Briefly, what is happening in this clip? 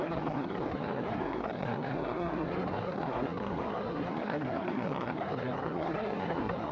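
The inverted six-cylinder Walter Minor engine of a Zlin Z-326 Trener Master running steadily in flight, buried under heavy wind noise rushing over the microphone.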